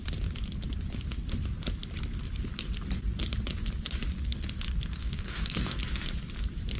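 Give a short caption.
Dry crackling with many sharp snaps from a wood campfire, mixed with rustling in dry leaf litter close by, over a steady low rumble.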